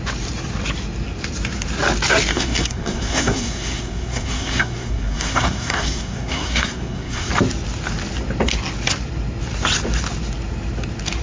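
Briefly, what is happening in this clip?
Hands handling a CD: sharp clicks and clacks from the plastic jewel case and rustling as the paper booklet's pages are turned.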